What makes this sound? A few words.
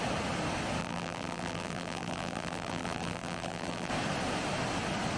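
weir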